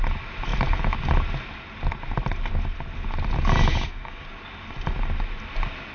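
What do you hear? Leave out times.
Giant Glory downhill mountain bike ridden fast down a dirt trail: tyres rumbling over gravel and the bike rattling over bumps, with wind buffeting the helmet camera's microphone.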